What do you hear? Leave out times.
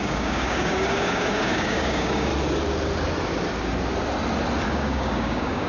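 Road traffic: engines and tyre noise of vehicles in slow city traffic.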